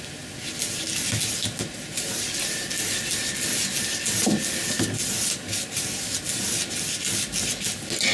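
Wide flat brush with paint rubbing back and forth across heavy watercolour paper, a faint scratchy swishing, with a brief sharper click about halfway through.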